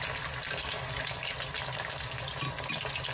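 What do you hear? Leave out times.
Battered food deep-frying in hot oil in a frying pan.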